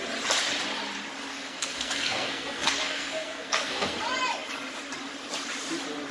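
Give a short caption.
Ice hockey rink sound during play: skate blades scraping the ice and sharp clacks of sticks on the puck over a steady low hum.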